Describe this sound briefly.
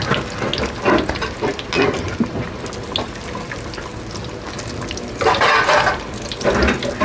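Oil sizzling and crackling in a karahi as breaded chicken-and-potato patties deep-fry, with clicks of metal tongs against the pan as the patties are turned and lifted out.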